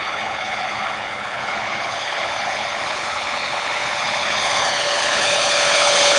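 Radio-controlled model Cessna's motor and propeller on a low approach: a steady drone with a held tone that grows louder and sinks slowly in pitch as the plane comes closer.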